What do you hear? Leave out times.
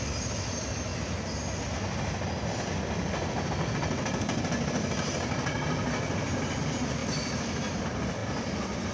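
Freight cars of a manifest train rolling past close by: a steady rumble of steel wheels on rail.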